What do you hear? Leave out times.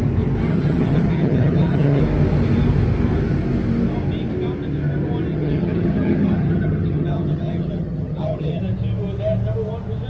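A field of sportsman modified dirt-track race cars running laps at racing speed, their V8 engines droning steadily and swelling a little as cars go by. Indistinct voices carry over the engines.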